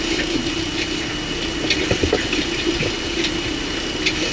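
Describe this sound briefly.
Fishing boat's outboard motor running with a steady hum, water sloshing against the aluminium hull, and a few light knocks on the boat.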